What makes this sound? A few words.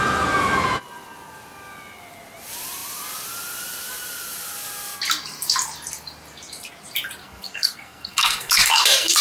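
siren, water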